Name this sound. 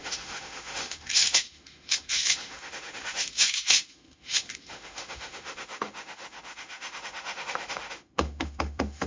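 rubbing hands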